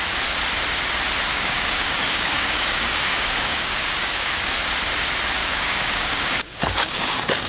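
Steady rain falling, an even hiss that cuts off suddenly near the end. A few sharp knocks follow in the last second or so.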